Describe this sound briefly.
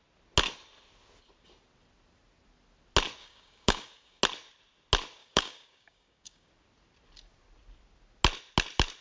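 Springfield XD(M) 5.25 pistol fired about twenty times through an IPSC course of fire: quick pairs and short strings of shots.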